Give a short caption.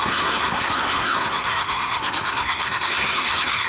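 Large electric RC monster truck driving across wood chips, its motor and gears whirring with a fast, even rattle.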